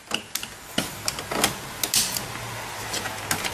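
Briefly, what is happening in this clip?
Plastic clicks and rattles of ink cartridges being pushed and snapped into the print-head carriage of a Canon MX870 inkjet printer. A few light clicks come first.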